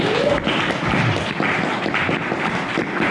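Audience applauding, a dense patter of many hand claps.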